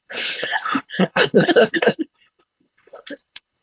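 People laughing: a breathy burst of laughter, then a quick run of short laughing pulses that dies away about halfway through. A few faint clicks follow near the end.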